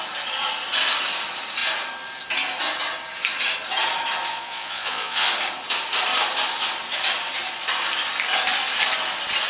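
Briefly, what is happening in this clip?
Rolling-ball kinetic sculpture running: metal balls clicking and clinking along its steel wire rails and through its gear and chain mechanisms, a continuous dense clatter of small metallic ticks.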